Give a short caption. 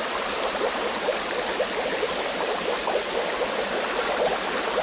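Bath water bubbling steadily: a dense, continuous run of small gurgles and bubble pops over an even watery hiss.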